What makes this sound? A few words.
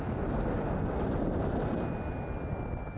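wind noise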